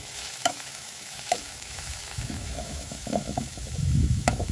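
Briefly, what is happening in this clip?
A cleaver chopping greens on a metal plate in a run of sharp, irregular taps.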